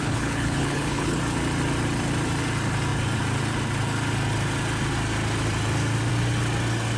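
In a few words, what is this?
boat motor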